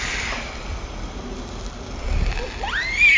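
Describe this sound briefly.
Avocado oil hisses from a spray bottle onto the hot Blackstone griddle.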